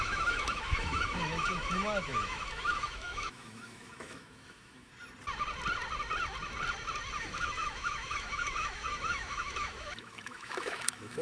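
Spinning reel being cranked as a hooked fish on a bottom line is reeled in, with a steady wavering whir. The sound drops away for about two seconds partway through, then the reeling resumes.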